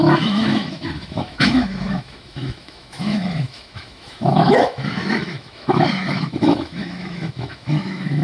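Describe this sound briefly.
A group of Cardigan Welsh Corgis growling and grunting, many short low growls one after another, with a few sharper barks.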